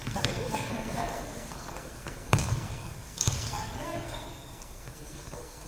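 Handball play in an echoing sports hall: two loud thuds from the ball, about two and a half seconds in and again just under a second later, among players' calls and shouts.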